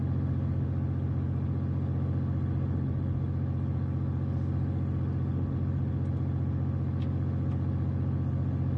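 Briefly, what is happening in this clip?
A fishing boat's engine running steadily: a constant low drone that holds the same level throughout.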